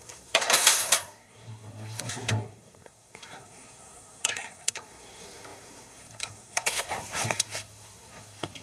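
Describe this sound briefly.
Scattered metal clinks and clunks as a rotary cutter's PTO driveshaft and gearbox input are turned by hand to bring a grease fitting within reach, and a grease gun's coupler is handled against the universal joint.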